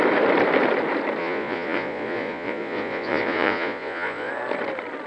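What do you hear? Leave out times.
Small RC model airplane rolling out on asphalt after landing.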